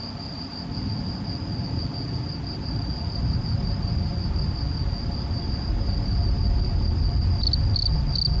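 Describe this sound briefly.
Male field cricket (Gryllus campestris) calling: a steady high chirping.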